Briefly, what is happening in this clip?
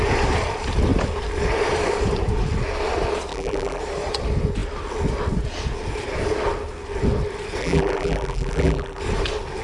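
Dirt jump bike's tyres rolling fast over an asphalt pump track, with a heavy low rumble of wind on the camera microphone and a steady hum underneath. The stiff hardtail frame gives off small irregular knocks and rattles as it goes over the rollers.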